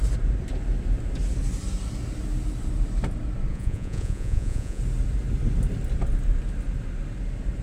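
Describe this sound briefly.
A car driving, heard from inside its cabin: a steady low rumble of engine and tyres on the road.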